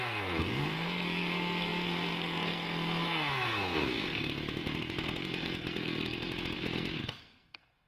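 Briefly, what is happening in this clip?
Shindaiwa 393 40cc two-stroke chainsaw starting up.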